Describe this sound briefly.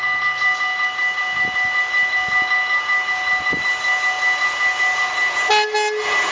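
Level crossing bells ringing in quick pulses.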